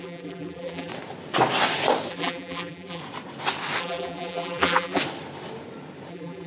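Pages of a paperback coloring book being turned by hand. The paper rustles and swishes in a few short bursts, with a sharp snap of paper about one and a half seconds in.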